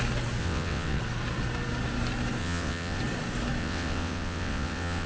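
Metal shopping cart rolling over a concrete floor, over a steady low hum.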